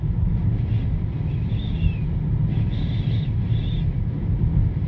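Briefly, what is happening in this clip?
Steady low rumble of a car driving on a snowy road, heard from inside the cabin, with faint high squeaks now and then.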